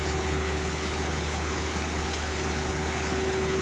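Steady, unchanging drone of running palm oil mill processing machinery, with a constant mid-pitched hum.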